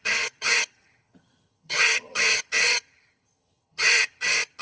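A bird calling: nine short calls in three quick runs of three, the runs about two seconds apart.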